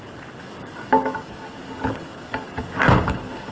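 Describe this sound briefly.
A metal pry bar and scraper knocking against the metal clean-out door of an outdoor wood furnace as the old gasket is cleared from its channel.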